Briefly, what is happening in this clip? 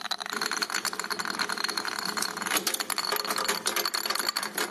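Twin-shaft shredder running, its cutter discs grinding through a block of jelly and the glass bottles set in it: a dense, continuous crunching and cracking of breaking glass over a steady motor hum.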